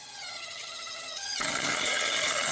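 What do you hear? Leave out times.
Cordless drill driving a screw into a wooden post. The motor whines steadily.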